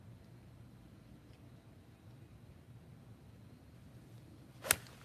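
A golf iron striking a ball on a range: one sharp click about four and a half seconds in, the loudest thing heard. The contact is clean rather than fat.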